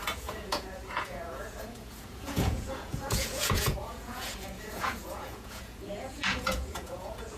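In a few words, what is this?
spatula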